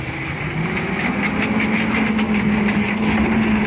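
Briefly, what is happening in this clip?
Automated side-loading garbage truck running.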